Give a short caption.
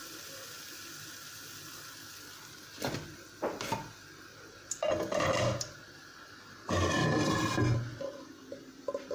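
Pancakes frying in a pan with a faint steady sizzle, and a spatula scraping and tapping against the pan now and then. After the sizzle fades, several louder clatters of utensils and dishes.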